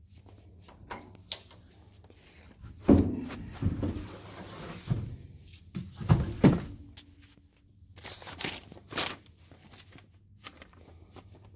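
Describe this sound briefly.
A Cummings Crosa Cut 156 office paper shredder.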